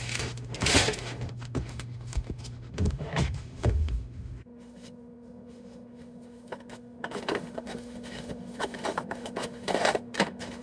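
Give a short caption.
Room-cleaning noises: irregular knocks, bumps and scrapes as things are moved about and a floor brush works by the wall, over a steady low hum.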